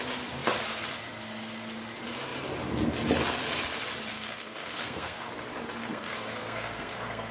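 Shark Navigator upright vacuum running with its brush roll on carpet, sucking up fluff and small plastic bits that crunch and rattle through the head. There is a sharp click about half a second in and a louder burst of crunching around three to four seconds.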